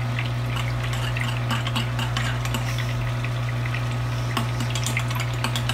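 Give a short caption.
Plastic micro scoop stirring powder food into water inside a plastic feeder cup at an aquarium's surface: light water sounds and a patter of small clicks.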